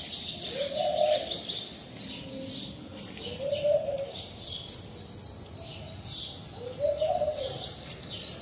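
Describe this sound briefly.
Small birds chirping in rapid high trills.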